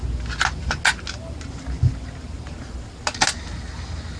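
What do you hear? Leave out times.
Scattered sharp clicks and taps of AA batteries and the plastic casing of an opened portable cassette player being handled, about a dozen in all.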